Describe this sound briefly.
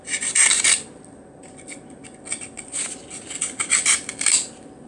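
Scissors cutting corrugated cardboard in a string of short, irregular snips.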